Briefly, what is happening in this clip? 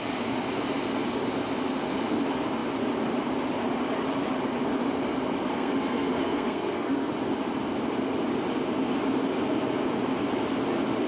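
Tokyo Metro 07 series subway train running between stations, heard from inside the car: a steady rush of wheel and running noise.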